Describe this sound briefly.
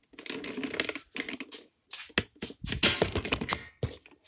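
Handling noise.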